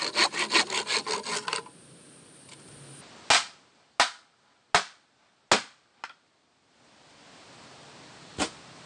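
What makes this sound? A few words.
hand saw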